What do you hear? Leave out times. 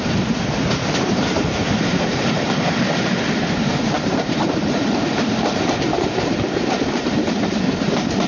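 Class 37 diesel locomotive's English Electric V12 engine working hard at the head of the train, heard from an open carriage window behind it, over the steady rumble and clickety-clack of the carriage wheels on the rails, with wind on the microphone.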